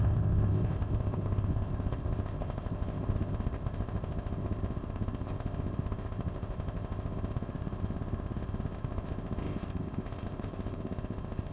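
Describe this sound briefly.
ATV engine running steadily at an even pitch.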